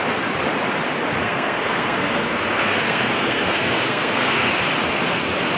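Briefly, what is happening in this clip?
Muddy floodwater pouring over a dam spillway, a steady rushing noise.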